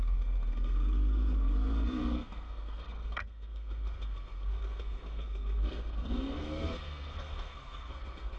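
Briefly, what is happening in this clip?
Dirt bike engine revving up and down again and again as the throttle is opened and closed along a twisting woods trail, heard from a camera mounted on the bike, over a heavy low rumble.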